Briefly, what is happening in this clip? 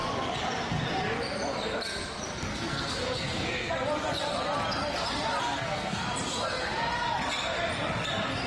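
Live sound of a basketball game in a large echoing gym: a steady hubbub of players' and spectators' voices with the ball bouncing on the hardwood and a few short high squeaks.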